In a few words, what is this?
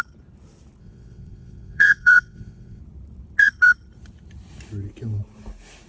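duck call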